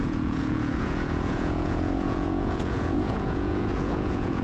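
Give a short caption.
Motocross dirt-bike engines revving, several at once. Their pitches rise and fall over and across one another as the riders open and close the throttle.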